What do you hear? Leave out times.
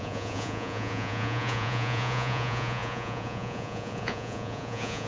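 Off-road motorcycle engine idling steadily.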